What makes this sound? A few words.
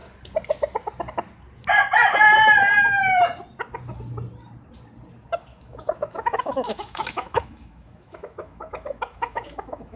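rooster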